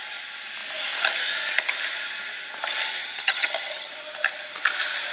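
Ice rink sounds from a hockey drill: skate blades scraping the ice, with several sharp clicks of stick blades meeting the puck.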